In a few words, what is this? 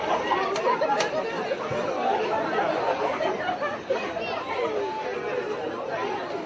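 crowd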